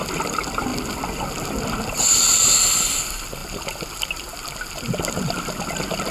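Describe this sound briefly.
Scuba diver breathing through a regulator, heard underwater.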